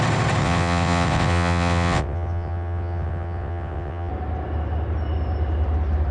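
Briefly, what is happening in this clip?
Empty intermodal well cars rolling past on the rails.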